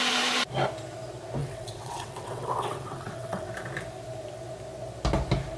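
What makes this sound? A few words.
blender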